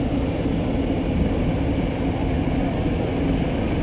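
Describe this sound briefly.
Heavy truck hauling a low-bed trailer rolling past: steady diesel engine and tyre noise.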